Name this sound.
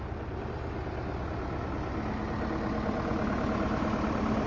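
harvester engine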